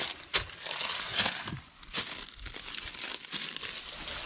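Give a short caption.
Footsteps crunching through dry leaves and twigs.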